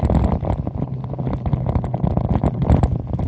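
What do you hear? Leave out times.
Wind buffeting the microphone over the rumble of tyres rolling on a dirt and gravel trail, with frequent small knocks and rattles as the bike rides over rough ground.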